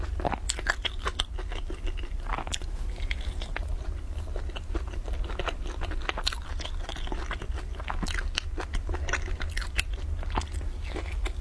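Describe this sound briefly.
Close-up eating sounds of a crisp pan-fried flatbread: the crust crackling as it is torn and bitten, with crunching and chewing in many small sharp clicks. A steady low hum runs underneath.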